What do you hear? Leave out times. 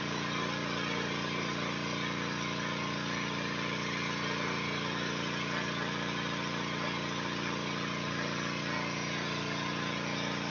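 Gas-engine pressure washer running steadily under load, with the constant hiss of its high-pressure spray striking a building's wall.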